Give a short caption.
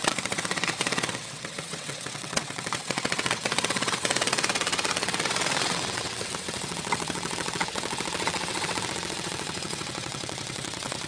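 1915 Harley-Davidson F-head V-twin engine running with its muffler removed, just brought back to life after an engine rebuild; the engine speed rises and falls several times.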